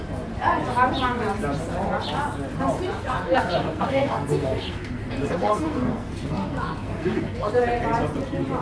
Marzilibad, Kaffee mit Badgeplauder
Marzilibad, Bern, Kaffee, Gelato für Kinder, Geplauder über kaltes Wasser der Aare